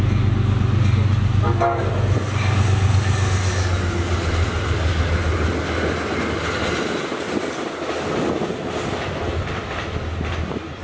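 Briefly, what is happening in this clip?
Amtrak GE P32AC-DM diesel locomotive passing at speed with Amfleet coaches.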